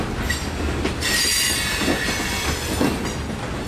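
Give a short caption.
A train's railroad cars rolling past on a curved junction track, wheels clicking over rail joints.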